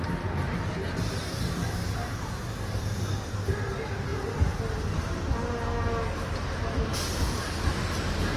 Lange Vijverberg - Koningsdag 2015 Lange Vijverberg
The annual Dutch celebration of Koningsdag (Kings day) with markets, fair and many different events. Recorded with a Zoom H2 with binaural mics.